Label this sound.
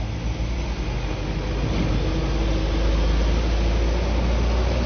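truck engine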